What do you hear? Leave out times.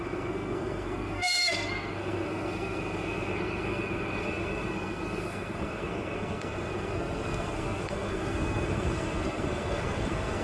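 DR1A diesel multiple unit.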